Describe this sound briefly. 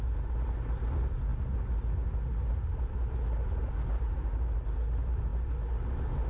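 Wind on the microphone of a handlebar-mounted camera on a road bike descending at about 50 km/h: a loud, steady, deep rumble, with rushing road noise over it.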